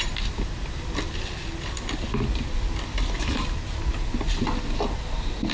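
Light scattered clicks and rustles of hands handling a black plastic plant pot and its wire hanger, with a few sharper ticks, over a low steady background.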